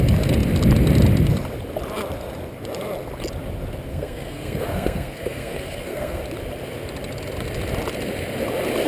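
Beach ambience: wind rumbling on the microphone over small waves lapping at the shoreline, louder from about half a second to one and a half seconds in and again near the end.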